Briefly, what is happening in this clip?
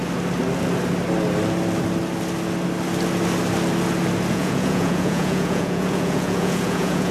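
Sightseeing boat's engine running steadily under way, a constant hum over the rush of water and wind.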